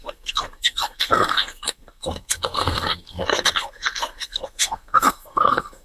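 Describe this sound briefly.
Close-miked eating of stewed beef bone marrow: the marrow is chewed and sucked from the bone, with many irregular wet clicks and crunches.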